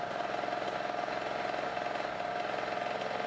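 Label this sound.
portable generator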